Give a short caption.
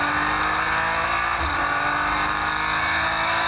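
Race car engine heard from inside the cockpit at racing speed, revving up through the gears with the pitch climbing and dropping back at each shift, and falling as it slows for corners, over steady wind and road noise.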